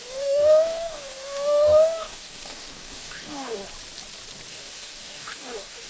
humpback whales, boucan canot, ile de la reunion
enregistré avec un hydrophone DPA lors du tournage SIGNATURE
2 September 2010